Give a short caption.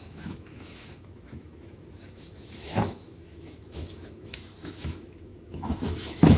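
Safety boots being handled in a cardboard shoebox and lifted out.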